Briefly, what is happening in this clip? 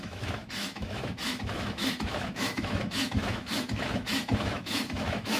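Hand-pulled cord chopper (Power Chef) whirring in a quick, repeated rhythm as its cord is yanked again and again. Its whipping paddle churns mayonnaise and soft roasted garlic in the plastic bowl.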